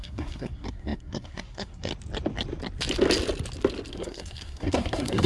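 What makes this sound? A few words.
fish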